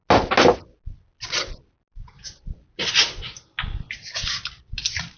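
A balsa model-aircraft wing, part-covered in Solartex, being handled and shifted about on a workbench: irregular rustles and knocks, the loudest about half a second in.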